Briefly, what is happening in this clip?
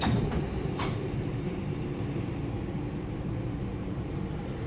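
Cabin of a Tokyu 3020 series train as it pulls out of a station: steady air-conditioning and running noise.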